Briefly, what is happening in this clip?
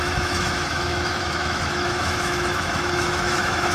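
Yanmar YT490A diesel tractor running steadily while it drives a rear rotary tiller through the soil.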